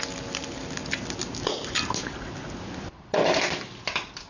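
Caesium metal reacting violently with water in a steel pan: a rapid string of sharp pops and crackles, with a strong crack a little under two seconds in and a louder burst of crackling a little over three seconds in.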